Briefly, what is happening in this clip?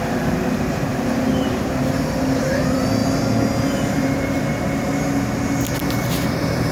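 Twin outboard motors of a Monterey cruiser running at speed, a steady drone that grows a little louder as the boat comes closer, with the hiss of its wake.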